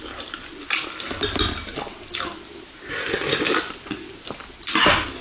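Metal spoon and fork clinking and scraping against a ceramic soup bowl, several sharp clicks, with a slurp of broth from the spoon about three seconds in.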